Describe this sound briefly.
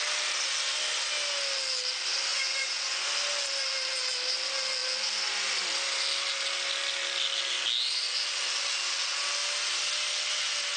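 Handheld angle grinder with a trimming disc running steadily and grinding away the horn of a cow's hoof. Its whine drops in pitch briefly a few times as the disc bites into the hoof.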